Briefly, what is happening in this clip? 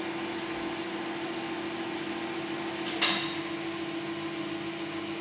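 Tehag 6000 kg welding positioner's power tilt drive running: a steady electric motor and gear hum as the table tilts, with a few light knocks and a sharp click.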